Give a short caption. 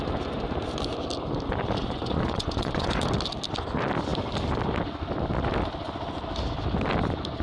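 Wind buffeting and crackling handling noise on a hand-held camera's microphone, over the running of a motorcycle riding on a gravel road.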